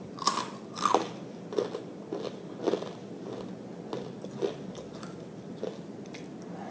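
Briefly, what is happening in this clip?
Close-up crunching and chewing of rolled tortilla chips (Takis), in irregular bites.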